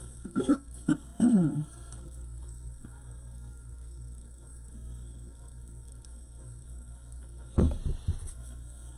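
A few short, soft vocal sounds near the start, then one sudden loud thump about seven and a half seconds in, the loudest sound, whose low rumble dies away within about half a second.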